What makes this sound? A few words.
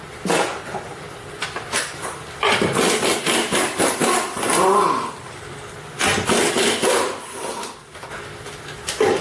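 impact wrench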